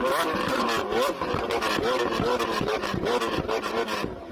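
Lamborghini Aventador LP700-4's V12 being revved while the car is standing still: quick repeated throttle blips, about two a second, each rising in pitch and dropping back, with a short lull near the end.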